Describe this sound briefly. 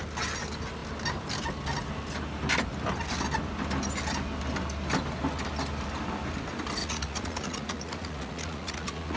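Hyundai 230LM crawler excavator's diesel engine running steadily as the machine travels on its steel tracks, with irregular clanking and rattling from the track links throughout.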